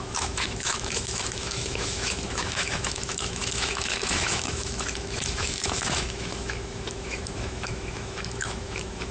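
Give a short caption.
A person eating extra crispy fried chicken, with chewing and scattered sharp crunches and crackles of the breading.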